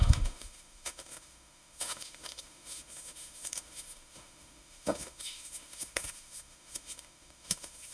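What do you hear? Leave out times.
Plastic wrappers of basketball trading-card packs crinkling and tearing as they are pulled open and the cards slid out, with scattered light rustles and clicks of card handling.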